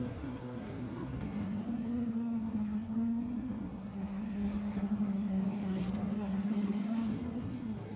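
Engines of street stock race cars running around a dirt speedway oval: a loud, steady, mixed engine drone whose pitch wavers up and down as the cars lap.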